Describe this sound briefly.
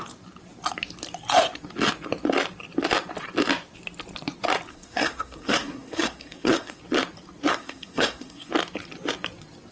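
Close-miked eating sounds: many irregular wet crunches and clicks of chewing raw seafood and pickled ginger.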